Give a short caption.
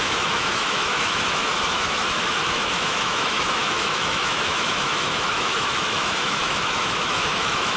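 Turbojet engine of a TMS-65 decontamination truck running flat out, blasting a water spray into a vapour cloud: a steady, even rushing hiss that never changes.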